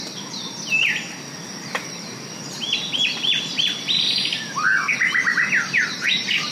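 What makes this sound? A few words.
bird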